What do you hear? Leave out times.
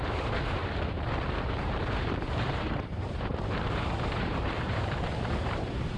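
Wind buffeting the microphone of a scooter riding at road speed: a steady, even low roar that masks any engine note.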